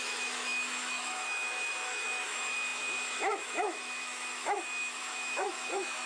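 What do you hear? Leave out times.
Corded electric leaf blower running steadily, a constant high-pitched whine over a low hum, as it blows a wet dog's fur dry.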